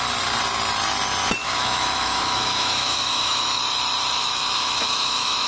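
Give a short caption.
Small portable Powerair air compressor running steadily with a high whine, pumping compressed air through a brake line into a disc brake caliper's bore to force the piston out.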